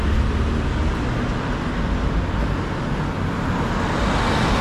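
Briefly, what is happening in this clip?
City street traffic.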